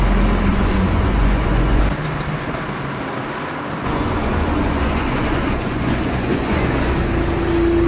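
Diesel engine of a car-carrier truck running close by as the truck pulls up at the fuel pump, with a deep rumble. The rumble eases off about two seconds in and builds again a couple of seconds later.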